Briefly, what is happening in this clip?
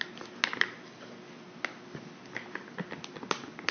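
Gel face mask being worked with an application brush close to the microphone.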